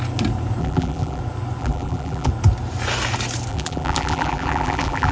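A steel pot of tomato ramen broth simmering on the stove over a steady low hum, with a few light clicks and knocks and a brief rustle about two and a half seconds in as the instant noodles go into the pot.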